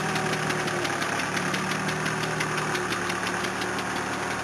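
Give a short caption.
An engine running steadily with a rapid, regular knock and a low hum whose pitch wavers slightly now and then.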